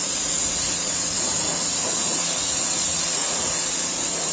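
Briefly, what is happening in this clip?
Yard Force compact pressure washer running at its highest pressure setting, its motor humming steadily under the loud, constant hiss of the high-pressure water jet spraying onto the truck.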